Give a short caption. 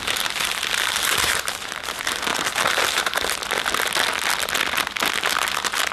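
Parchment paper crinkling and rustling continuously as a roll cake is rolled up tightly in it and pressed into shape by hand.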